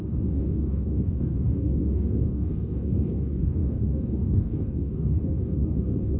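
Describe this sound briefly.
Steady, loud low rumble of an airliner's jet engines and airflow, heard inside the passenger cabin.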